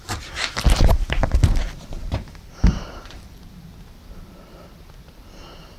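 A quick run of knocks and rustles, loudest about a second in, then a single sharper knock near three seconds, followed by faint room tone.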